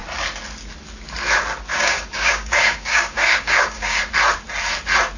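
Sandpaper rubbed back and forth by hand in a guitar body's jack routing, scraping away the finish so the output jack will fit. A run of quick scratchy strokes, about three a second, growing louder and more distinct from about a second in.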